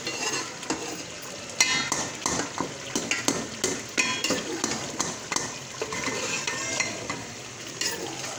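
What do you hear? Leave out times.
A steel spoon scraping and clinking against a metal pot as minced meat and tomatoes are stirred, with irregular knocks over a steady sizzle of the masala frying in oil. This is the bhunai stage, where the water is drying off and the oil is rising to the top.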